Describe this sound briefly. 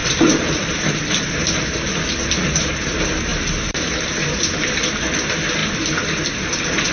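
Steady rain falling, a continuous hiss with single drops heard now and then.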